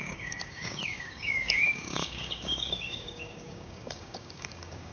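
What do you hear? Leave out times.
Cat mewing in short, wavering calls several times.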